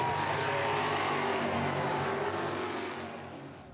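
Sportsman stock car engines running hard as the cars race around the track. The sound is loud and steady, then fades away over the last second.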